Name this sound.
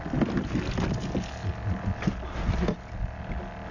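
fish splashing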